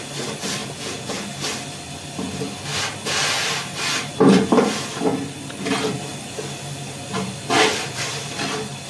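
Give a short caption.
Irregular knocks, clatters and scraping of household objects being handled.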